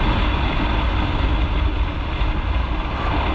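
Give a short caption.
Motorcycle riding along, its engine running steadily under a loud rush of wind on the microphone.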